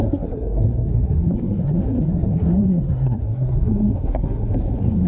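Low wind rumble buffeting the microphone, with a faint low tone that wavers up and down underneath it.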